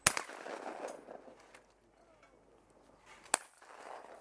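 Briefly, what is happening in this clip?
Shotgun shots at clay targets on a trap range.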